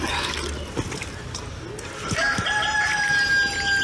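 A rooster crowing once, a long held call that starts a little past halfway through. Before it, a few light clicks of metal tongs against the wok and a steel bowl.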